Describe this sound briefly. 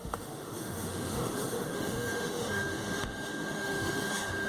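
Jacket fabric rustling and rubbing against a phone's microphone, a dense scraping noise.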